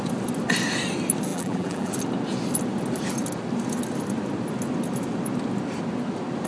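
Dog's collar tags jingling in scattered clinks as a young Rhodesian Ridgeback mix digs and circles on a blanket, over a steady low hum.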